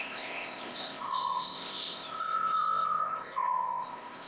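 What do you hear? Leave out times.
Assorted birds calling.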